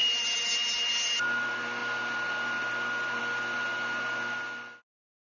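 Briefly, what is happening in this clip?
A low steady machine hum.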